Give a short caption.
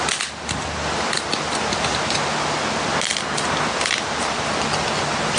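Thick, soft purple slime being squeezed, torn and kneaded by hand, giving irregular sharp pops and clicks over a steady hiss.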